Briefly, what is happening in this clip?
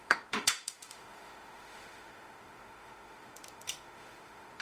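Ratchet wrench clicking in quick runs as it backs out the bolts holding the recoil starter on a Honda GCV160 mower engine.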